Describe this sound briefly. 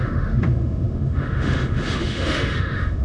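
A person breathing close to the microphone, about four slow breaths, over a steady low hum, with a few light clicks.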